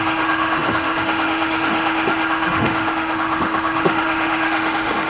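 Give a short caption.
Cordless drill driving a Drill Paddle kayak propeller: a steady motor whine at one pitch.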